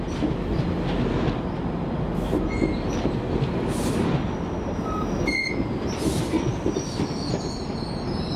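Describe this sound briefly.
GO Transit MP40PH-3C diesel locomotive pulling a commuter train into a station.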